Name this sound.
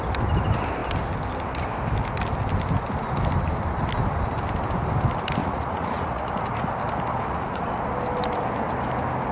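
horse hooves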